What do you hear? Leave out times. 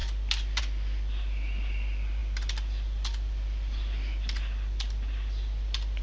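Typing on a computer keyboard.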